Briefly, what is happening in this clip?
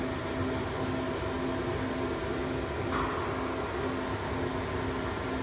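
Steady whirring hum of a running CNC router and its control cabinet's cooling fans.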